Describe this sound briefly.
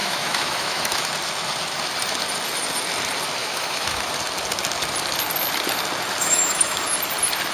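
Steady rushing running noise of a Märklin HO-scale model locomotive travelling along the track, heard close up from a camera riding on it, with a few sharp clicks scattered through.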